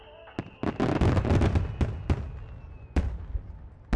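Aerial firework shells bursting in quick succession at the climax of a starmine display: a couple of sharp bangs, then a dense volley of bangs and crackling about a second in, with more loud bangs around three seconds in and again near the end.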